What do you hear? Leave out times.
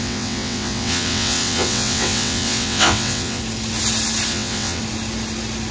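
A countertop oven gives a short beep and starts up with a steady hum.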